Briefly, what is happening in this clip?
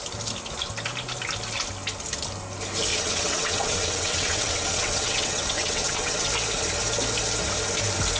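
Kitchen faucet running into a sink during hand washing.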